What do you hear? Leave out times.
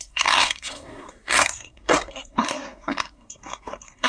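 Close-miked chewing and crunching of raw gizzard shad eaten bones and all: a dense, irregular run of crisp bites and crunches.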